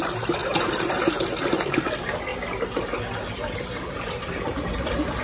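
Water sloshing and splashing in the tub of an Electrolux top-loading washing machine full of clothes during its rinse stage, with a sharp click near the end.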